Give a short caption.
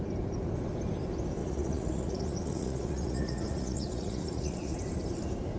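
Outdoor morning ambience.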